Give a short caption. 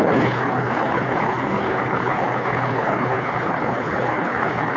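City street traffic.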